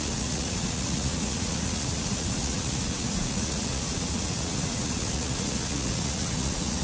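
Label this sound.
stream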